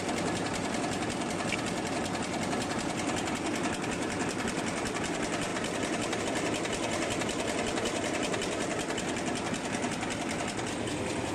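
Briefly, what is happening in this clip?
LSD-400B automatic high-speed paper bag making machine running: a fast, steady mechanical clatter.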